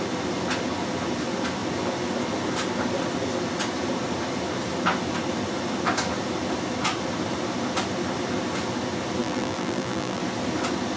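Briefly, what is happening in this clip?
LG Direct Drive 6 Motion front-loading washing machine (FH4U2VCN) tumbling its wash load in sudsy water.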